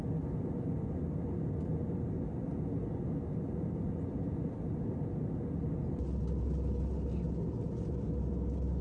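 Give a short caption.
Steady cabin noise of an Airbus A320 in cruise, heard from a window seat: a constant rush of airflow and engine noise.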